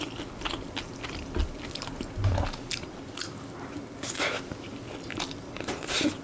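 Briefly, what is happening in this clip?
A person chewing and biting into stir-fried spicy pork close to a microphone.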